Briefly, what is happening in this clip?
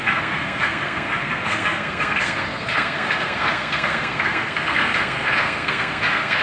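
Machinery running steadily with a dense, continuous rattle and clatter.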